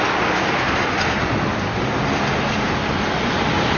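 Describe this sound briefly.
City street traffic noise: cars and buses passing through an intersection.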